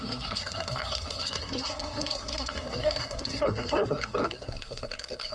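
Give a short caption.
Underwater water noise around a wooden spearfishing gun.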